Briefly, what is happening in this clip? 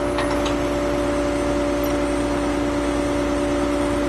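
Heavy equipment engines running steadily, making a constant hum with a steady tone.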